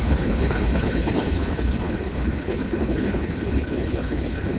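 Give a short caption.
Freight cars rolling past on steel rails: a steady rumble of wheels and car bodies with clickety-clack, a few faint steady high tones and occasional sharp clicks.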